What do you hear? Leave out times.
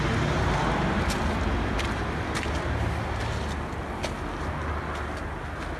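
Steady low outdoor rumble with a few faint clicks and no speech.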